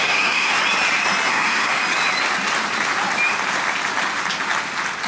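Large outdoor crowd applauding, the clapping slowly fading toward the end.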